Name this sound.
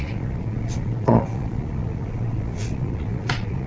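knock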